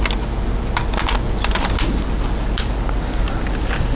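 Irregular clicks from Meike automatic extension tubes and a kit lens being twisted onto a Sony E-mount camera's bayonet mount, with the loudest click about two seconds in.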